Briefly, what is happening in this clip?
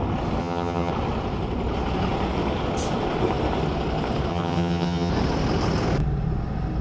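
Ashok Leyland truck's diesel engine running steadily as the truck turns in a yard.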